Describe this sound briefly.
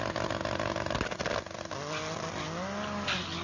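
Drag-racing hatchbacks, one a Honda Civic EG, doing burnouts to warm up their slicks: engines revved hard up and down while the spinning tyres squeal against the track.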